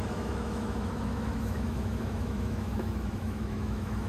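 An old Hitachi excavator's diesel engine running steadily, heard from inside the operator's cab: a constant low drone with a steady hum over it.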